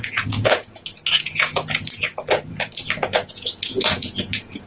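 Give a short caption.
Close-up chewing of a raw green salad of lettuce, cucumber and peppers: a steady run of crisp, wet crunches.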